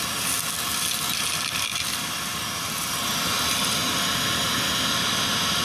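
Vacuum cleaner running steadily with a loud rush of airflow. Its sound brightens a little about three seconds in.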